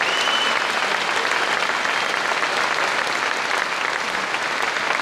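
Large audience clapping steadily, a dense even applause. A brief high steady tone sounds through it about half a second in.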